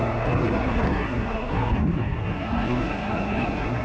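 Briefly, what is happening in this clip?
CPTM series 8500 electric multiple-unit train running at a station platform.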